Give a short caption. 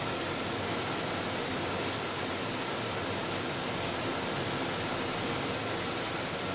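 Die-face pelletizer on a plastic recycling extruder line running: a steady, unchanging machine whir and hiss with a faint high whine above it.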